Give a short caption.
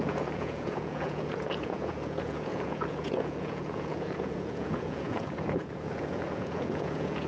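Four-wheel-drive vehicle crawling over a rough rocky trail: the engine runs steadily at low speed while the body and cab rattle and knock over the stones, heard from inside the cab with wind noise on the microphone.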